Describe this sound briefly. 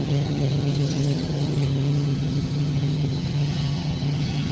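Gravely riding mower's engine running steadily under load while mowing, a loud even drone with a slow, regular pulsing in its tone.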